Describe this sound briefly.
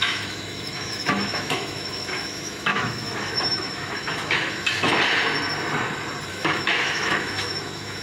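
Irregular metal knocks, clanks and scrapes from workers handling steel rails and lifting gear on a work train's flat wagons.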